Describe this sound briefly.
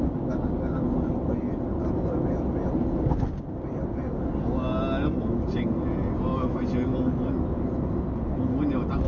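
Steady road and engine noise heard from inside a car's cabin at expressway speed, a continuous low rumble of tyres and engine.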